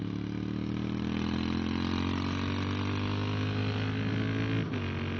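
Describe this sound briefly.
Moto Guzzi V7's air-cooled transverse V-twin under way at track speed, its pitch climbing under acceleration and falling back several times.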